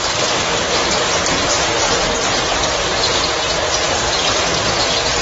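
Steady rain falling and pattering on a red metal-tile roof, cutting off suddenly near the end.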